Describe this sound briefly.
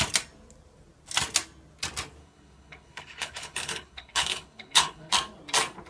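Olivetti Lettera 32 manual typewriter being typed on.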